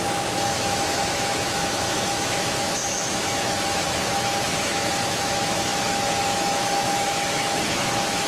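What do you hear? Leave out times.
Bridge-type granite edge cutting machine (SVM-1000) running: a steady whine over a dense hiss of cutting noise.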